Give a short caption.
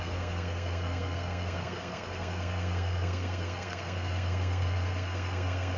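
Ambulance engine idling: a steady low hum, with a few faint clicks.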